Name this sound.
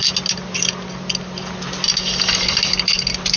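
butane torch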